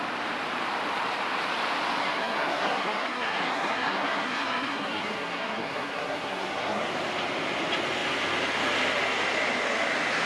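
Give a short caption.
Passing 200 m container ship.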